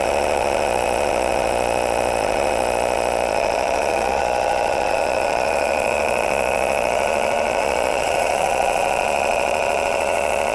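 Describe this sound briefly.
Portable 12-volt tyre-inflator air compressor running steadily, its small motor and piston pump making a constant, vibrating hum while it pumps air into a bike tyre.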